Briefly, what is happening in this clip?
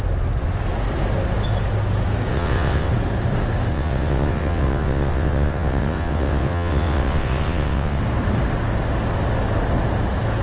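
Street ambience dominated by a steady engine drone and traffic noise, with people talking in the background.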